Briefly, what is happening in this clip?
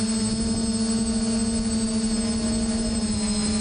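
DJI F450 quadcopter's four electric motors and propellers humming steadily in flight, heard on board the craft.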